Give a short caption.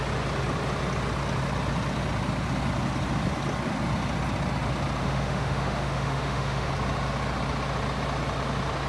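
MAN TGS 35.430's diesel engine idling steadily, a constant low hum.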